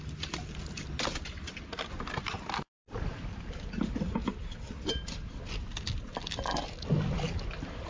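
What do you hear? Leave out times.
Irregular sharp cracks of dry sticks and driftwood being snapped and chopped, over a steady low rumble.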